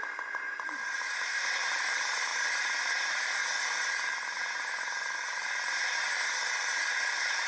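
Roco H0 model BR 85 steam locomotive standing, then starting slowly. There is a steady whine, and a steam hiss from its sound decoder sets in about half a second in after a few light clicks.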